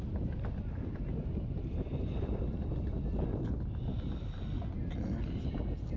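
Wind buffeting the camera microphone, a steady low rumble.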